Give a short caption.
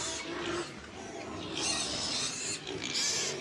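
A pen of young pigs grunting and squealing, several at once, with high wavering squeals over a steady bed of lower grunts.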